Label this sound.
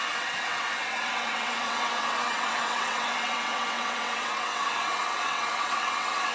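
heat gun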